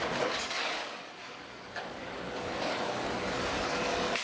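Sheet-metal shop noise from a guillotine plate shear working steel sheet: irregular metal clattering over a steady machine hum.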